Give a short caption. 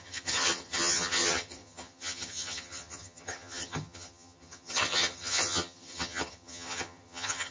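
Paper sticker packets being torn open by hand, ripping in several short bursts with crinkling of the wrappers in between.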